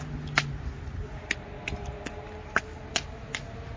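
Steady outdoor background rumble with a faint steady hum, and a scattering of short, light clicks.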